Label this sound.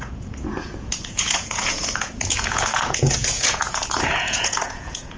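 plastic packaging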